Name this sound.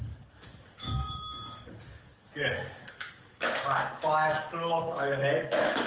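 workout thuds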